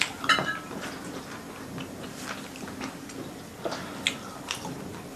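Eating at the table: chewing and mouth noises, with a few short sharp clicks of a metal fork against a plate.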